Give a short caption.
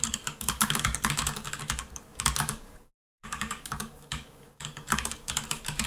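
Fast typing on a computer keyboard.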